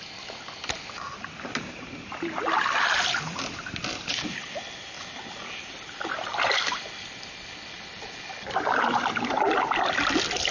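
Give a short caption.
Canoe paddle working the water.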